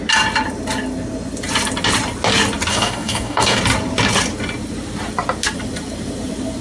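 Sliced carrots tipped into a nonstick wok of hot oil and stirred with a wooden spoon: a handful of separate knocks, scrapes and clinks of spoon and glass bowl against the pan.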